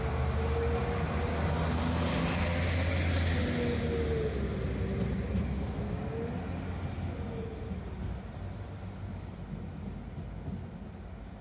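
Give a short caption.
A train passing.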